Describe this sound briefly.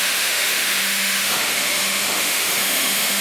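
Hydraulic vertical band saw cutting lengthwise through a squared log on a sawmill carriage: a steady hiss of the blade in the wood over a constant machine hum.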